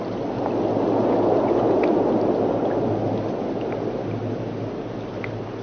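Muffled water rushing and gurgling, swelling over the first couple of seconds and slowly fading, with a low steady hum and a few faint ticks.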